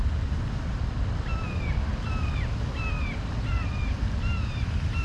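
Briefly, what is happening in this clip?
Wind rumbling on the microphone.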